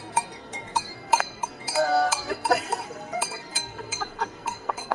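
Cowbell on a cow's collar clanking in quick, uneven strikes, several a second, as the cow moves its head while being scratched. About two seconds in, a brief voice-like sound rises over the clanking.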